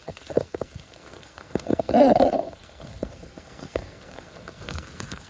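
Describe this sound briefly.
Scattered light crackles and rustles of dry leaf litter and twigs.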